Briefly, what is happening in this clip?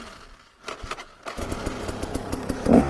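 KTM EXC 300's single-cylinder two-stroke engine.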